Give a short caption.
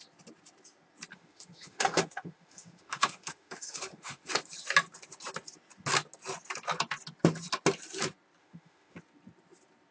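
Wire connectors being pulled by hand off a UPS circuit board: irregular clicks, scrapes and rattles of the plastic plugs and wires against the unit's chassis.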